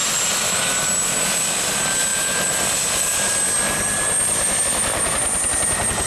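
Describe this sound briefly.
A Bell Huey-type helicopter's turbine engine spooling up with the main rotor turning.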